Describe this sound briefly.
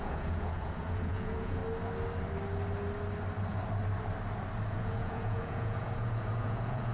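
Metro train car interior: a steady hum with thin steady tones.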